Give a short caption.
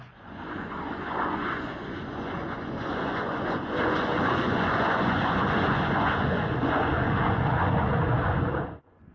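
Aircraft engines across several edited shots.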